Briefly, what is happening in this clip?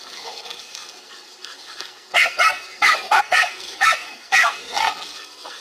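Dogs barking in rapid volleys of sharp barks and yips, with short pauses between, as they attack a king cobra.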